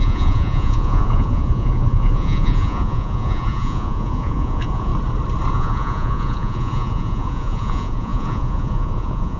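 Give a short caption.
Steady low rumble of a fishing boat's engine and wind at sea.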